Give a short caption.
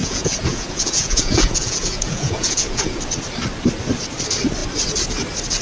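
Hands rubbing and scooping a crumbly flour mixture against a glazed earthenware dish, making a faint, scratchy rustling in uneven strokes. This is fat being rubbed into the flour until the dough is sandy.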